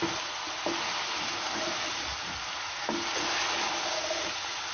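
Stir-fry vegetables sizzling in a pan on full heat while being stirred, with a few light clicks of the utensil against the pan.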